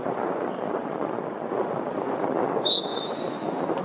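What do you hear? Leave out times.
Steady outdoor background noise at a football pitch.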